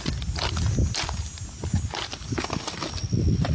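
Footsteps crunching on loose gravel, irregular steps a few times a second.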